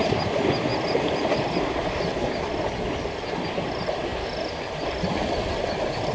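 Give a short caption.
Elephants wading and splashing in a waterhole.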